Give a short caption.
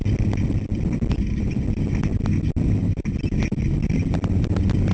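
Ultra4 race car's engine running hard at speed over a rough desert track, heard from on board, the pitch rising and falling with the throttle. Frequent short, sharp knocks and rattles run through it.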